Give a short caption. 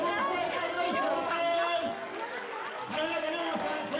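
A man's voice speaking continuously and excitedly, an announcer commenting on runners as they finish.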